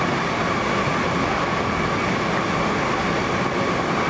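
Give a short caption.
Fruit-processing line machinery running steadily: stainless-steel conveyors and inclined fruit elevators carrying mangoes, a dense, even mechanical din with a constant high whine over it.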